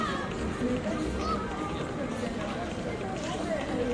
ул. Кирова, Челябинск, Челябинская обл., Россия - walking people, children, sound advertising, laughter, scattering of small coins.
One of the main walking roads of Chelyabinsk. People relax and go to the cafe. Lots of sculptures.